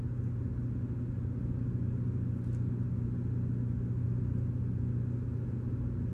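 Steady low room hum, unchanged throughout, with a faint click near the middle.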